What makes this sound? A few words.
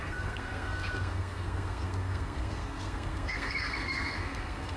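crow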